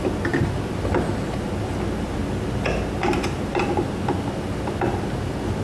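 Hands working on the interior unit of a Schlage keypad smart lock, making a string of short, sharp clicks and taps at irregular intervals, bunched together around three to four seconds in.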